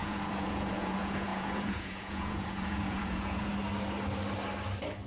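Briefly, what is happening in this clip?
Candy GrandO Plus GO4 1274 LH washing machine running with its drum turning an overloaded load of cottons: a steady motor hum.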